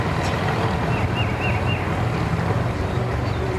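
Boat engine idling with a steady low hum as the boat moves slowly through the water, with wind on the microphone.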